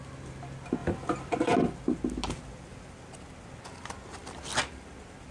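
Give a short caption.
LG M26 18650 lithium-ion cells being handled at a battery internal-resistance meter.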